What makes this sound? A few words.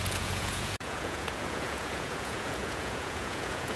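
rain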